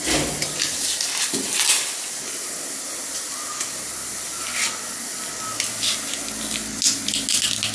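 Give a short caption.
Masking tape being peeled off the painted metal body of an old hand oiler.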